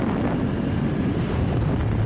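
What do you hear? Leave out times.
Wind buffeting the microphone on a moving motor scooter, over the steady running of scooter engines in traffic.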